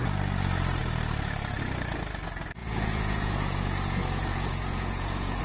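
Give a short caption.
Diesel engines of a tractor and a backhoe loader running close by, engine speed rising and falling again and again.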